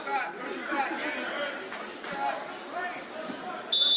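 Overlapping voices of spectators talking and calling out in a gymnasium during a wrestling bout, with no single clear speaker.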